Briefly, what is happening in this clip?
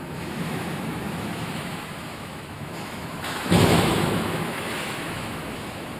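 Ice hockey play in an echoing indoor rink: skates scraping the ice under a steady arena hum, with sudden stick-and-puck knocks that ring out.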